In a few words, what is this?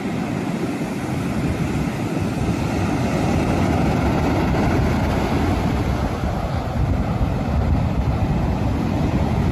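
ocean waves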